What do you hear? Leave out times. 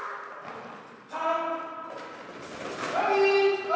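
A dog barking excitedly as an agility run starts.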